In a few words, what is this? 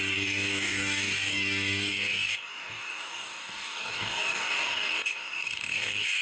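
angle grinder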